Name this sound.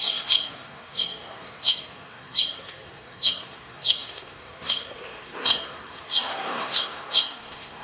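bird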